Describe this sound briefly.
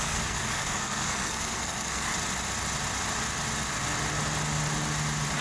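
Komatsu PC78US mini excavator's diesel engine running steadily, mixed with motorbikes and a car passing on the road alongside.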